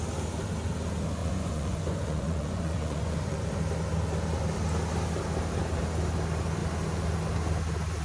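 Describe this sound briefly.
Old Allis-Chalmers combine harvester running steadily as it harvests wheat: its diesel engine drones, with the noise of the threshing machinery over it.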